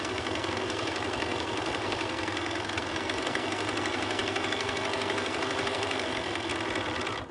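Computerised sewing machine sewing a dense zigzag stitch at a steady, fast, even pace, stopping suddenly about a second before the end. It is the second of two zigzag rows along the filter-pocket opening, with a narrow channel left between them to be cut later.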